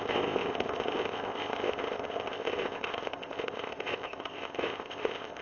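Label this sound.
train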